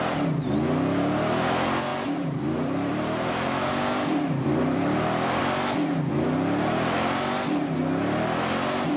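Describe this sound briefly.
Pickup truck engine revving in a smoky burnout.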